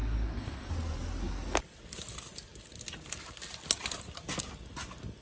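A low rumble for about two seconds that cuts off abruptly. After it, a wood fire crackles under a cast-iron cauldron with scattered sharp pops.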